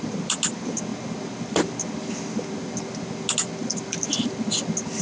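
A handful of faint computer mouse and keyboard clicks, scattered and irregular, with the sharpest about two seconds in and a quick pair a little after halfway.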